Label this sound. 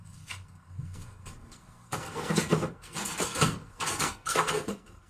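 footsteps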